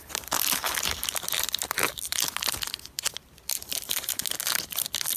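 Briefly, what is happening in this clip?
Foil wrapper of a Pokémon trading card booster pack crinkling and tearing as it is opened by hand: an irregular run of sharp crackles and rustles with brief lulls.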